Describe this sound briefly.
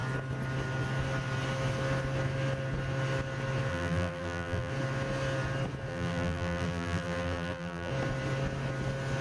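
Snowmobile engine running steadily while under way, heard from on the move.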